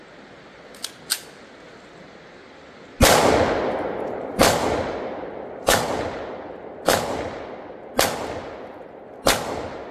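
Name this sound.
pistol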